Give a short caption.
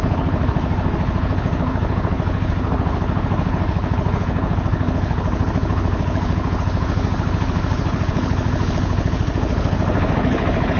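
A small boat's engine running steadily while under way, a low, even drone.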